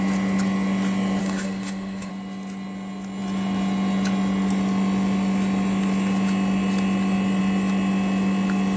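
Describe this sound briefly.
Steady hum of a freezer separator machine running. Scattered light clicks and scrapes come from a plastic separator card prying a frozen phone frame off its screen. The hum dips and comes back a few times.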